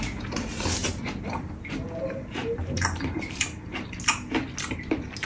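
A person chewing a mouthful of salad with spaghetti: faint, irregular wet mouth clicks.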